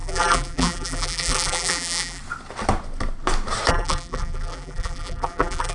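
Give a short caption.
Hockey card packs being handled and torn open.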